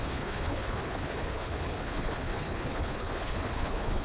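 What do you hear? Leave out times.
Steady background hiss and hum of room tone with a faint, thin high whine.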